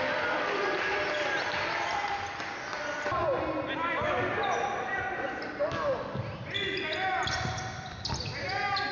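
Live basketball game sound in a large gym, echoing: rubber-soled sneakers squeaking on the hardwood court in short, high chirps, the ball bouncing in sharp knocks, and players' voices.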